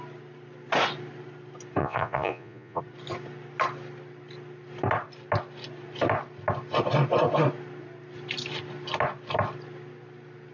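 Knife and metal tongs clicking, knocking and scraping on a wooden cutting board while a cooked tri-tip roast is sliced, in irregular taps and scrapes.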